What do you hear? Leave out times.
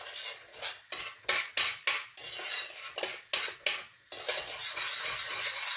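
A spoon scraping, stirring and clinking against a cooking pan as the curdled milk mixture is scooped out, in irregular strokes broken by a few abrupt silent gaps.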